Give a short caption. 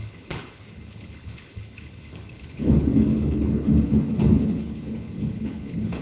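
Thunder from a lightning storm.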